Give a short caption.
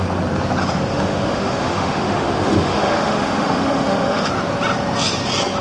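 Birds calling, with short calls scattered at irregular intervals over a steady outdoor background noise.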